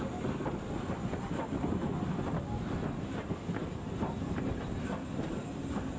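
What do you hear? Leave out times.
South Australian Railways 620 class steam locomotive 621 working a passenger train: steam hissing with regular exhaust beats.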